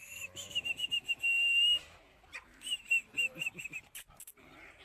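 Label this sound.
puppy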